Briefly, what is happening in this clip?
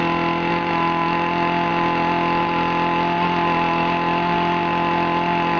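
Shindaiwa 230 brush cutter's small 23cc two-stroke engine idling.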